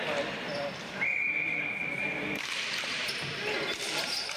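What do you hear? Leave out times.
Ball hockey play on an indoor arena floor: sticks and the plastic ball clacking and knocking on the concrete over and over, with players and spectators shouting, echoing in the rink.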